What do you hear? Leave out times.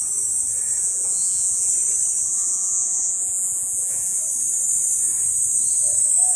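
A steady, shrill chorus of insects, high-pitched and unbroken throughout.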